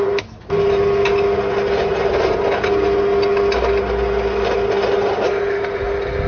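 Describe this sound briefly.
Electric skateboard's dual 5055 280KV brushless motors running with a steady, even-pitched whine.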